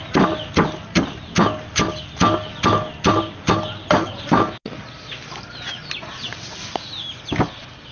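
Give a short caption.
Wooden pestle pounding pieces of smoked fish in a heavy mortar.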